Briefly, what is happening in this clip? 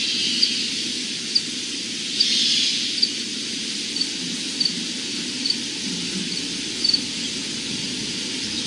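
Steady high drone of insects.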